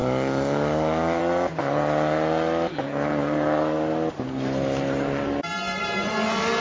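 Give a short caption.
Rally car engines accelerating hard out of a corner, the pitch climbing and dropping sharply at each upshift: about four quick upshifts, a short crackle.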